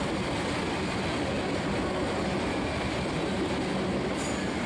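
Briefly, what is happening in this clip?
Autorack freight cars rolling past, a steady rumble and clatter of steel wheels on rail. Now and then there is a brief high squeal from the wheels.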